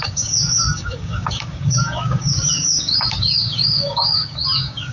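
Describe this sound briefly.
A bird singing faintly: phrases of quick, short, falling chirps repeated over and over, with a few faint clicks.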